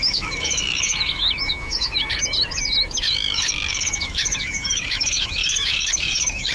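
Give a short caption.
A dense, unbroken chorus of many small birds chirping and twittering, their calls overlapping.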